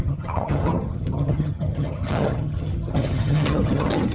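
Irregular knocks and rustling from gear being handled in an aluminum boat, over a steady low rumble.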